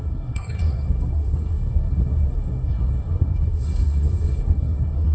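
Steady low road and engine rumble inside a moving car's cabin. A short, faint high tone sounds just under half a second in.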